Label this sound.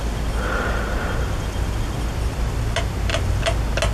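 paint tin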